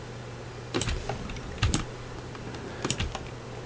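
Computer keyboard keys pressed in three short clusters about a second apart, faint over a low steady hum.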